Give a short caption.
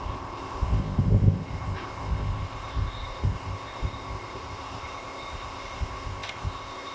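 Ex-Norfolk & Western 4-8-0 steam locomotive standing with its passenger train, getting ready to depart.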